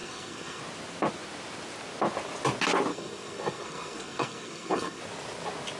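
Scattered short clicks and taps at uneven intervals, with a cluster of louder ones about two and a half seconds in.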